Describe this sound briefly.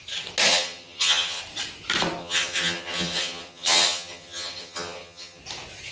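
Kitchen handling noises while lasagne is layered in a pot.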